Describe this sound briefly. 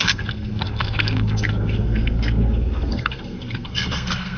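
A person chewing and biting into a double-patty cheeseburger.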